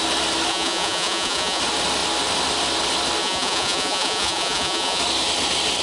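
Total TS5152542 10-inch table saw's brushed motor and blade running free without load at about 4,200 rpm: a steady, high-pitched whir.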